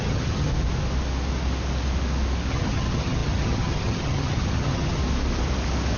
Terschelling, Oosterend - Terschelling, Oosterend opname 2
Its very quiet!